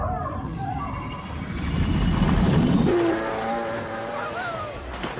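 Muffled underwater sound of swimmers splashing, opening out into a jet ski's engine and spray sweeping past, loudest about two and a half seconds in.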